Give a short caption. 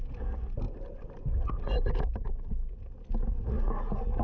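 Underwater sound picked up through an action camera's housing: a heavy low rumble of moving water with many knocks and clicks while a speared grouper is handled on the spear shaft.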